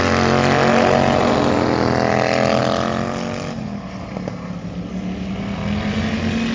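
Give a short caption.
Several outlaw-class racing lawn mowers running flat out around a dirt oval. Their engine note swells and bends in pitch as the pack passes close.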